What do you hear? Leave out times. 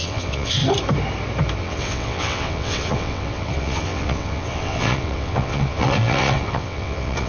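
Handling noises: power cords and an air hose rustling, with scattered clicks and rattles as the hose is worked onto a small pancake air compressor's outlet fitting. A steady low hum runs underneath.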